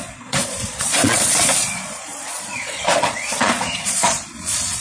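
Cardboard packaging being handled: a keyboard box's cardboard insert lifted out and the paper-wrapped keyboard pulled free, giving a series of short rustles, scrapes and light knocks.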